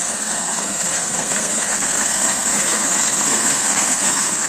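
Water gushing up out of an irrigation pipe outlet and splashing into a muddy channel, a steady rushing noise.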